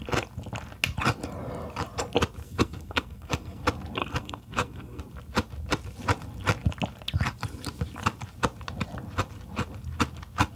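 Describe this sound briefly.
Close-miked eating sounds of king crab: chewing and crunching, with many sharp clicks and cracks throughout.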